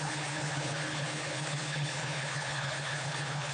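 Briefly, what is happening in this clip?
Fuel-injected 396 big-block Chevrolet V8 idling steadily, a constant low note with no revving.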